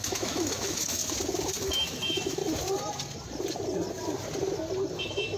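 Domestic high-flyer pigeons cooing, several calls overlapping without a break, with a few sharp knocks.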